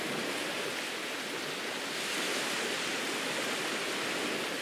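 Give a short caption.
Ocean surf washing onto a beach.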